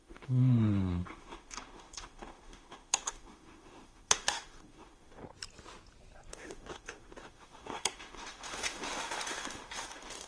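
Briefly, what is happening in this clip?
Close-up crunching and chewing of a fried chicken drumstick being eaten.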